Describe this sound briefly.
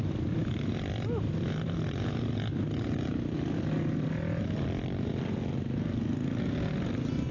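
Off-road trail motorcycle engine under way, its revs rising and falling repeatedly as the bike is ridden.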